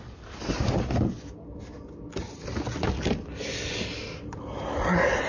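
Handling noises from a parcel being opened: scattered soft rustles and scrapes of packaging, with a few short tearing sounds.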